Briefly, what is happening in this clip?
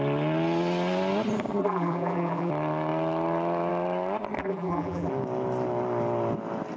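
Honda FK8 Civic Type-R's turbocharged 2.0-litre four-cylinder through a valvetronic catback exhaust with catless downpipes, accelerating hard in repeated pulls: the exhaust note climbs in pitch and drops suddenly at each upshift, over and over. A few sharp cracks sound along the way.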